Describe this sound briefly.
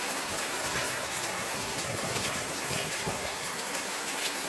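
Steady rain falling.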